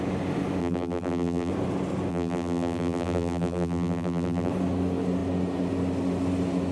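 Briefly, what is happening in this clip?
A combine harvester's engine running.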